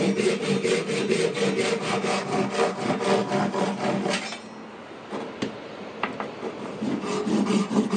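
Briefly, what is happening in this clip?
Hand saw cutting through a block of colored pencils set in epoxy resin, in fast back-and-forth strokes.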